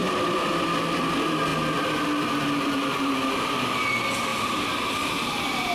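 Keio 1000-series electric train with a Hitachi 2-level IGBT VVVF inverter, slowing under electric braking. Its inverter and traction-motor tones fall slowly in pitch, and one tone drops more steeply near the end.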